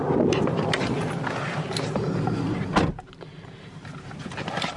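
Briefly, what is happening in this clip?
A few small clicks and rustles.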